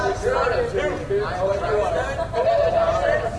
Extended teenage or older voices, party, Canadian, distant (2011). Sony M10.